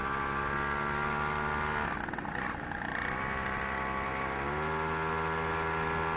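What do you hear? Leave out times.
Puch two-stroke moped engine running under way.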